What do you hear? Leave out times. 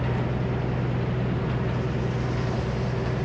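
Old Frick circular sawmill running: a steady, unbroken mechanical drone from its power unit and spinning blade, with an even hum and no change in pitch or load.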